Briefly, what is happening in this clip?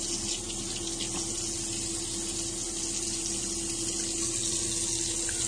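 Bathroom sink tap running steadily, with a low steady hum under the flow.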